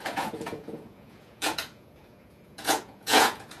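A few short rustles and clicks, spaced about a second apart, from a small cardboard box of brad nails being handled and opened.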